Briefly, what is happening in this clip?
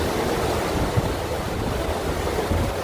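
Wind buffeting the microphone on the open top deck of a moving cruise boat: a rough, gusting rumble over a steady rush of noise.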